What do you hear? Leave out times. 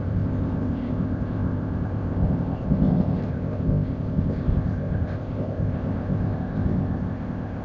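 A London Underground 1996 Tube Stock train accelerating, heard from inside the car: the Alstom GTO inverter traction motors whine in steady tones that climb in pitch as the train gathers speed.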